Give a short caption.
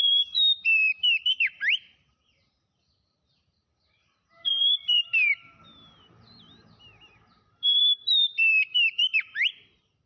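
Oriental magpie-robin singing.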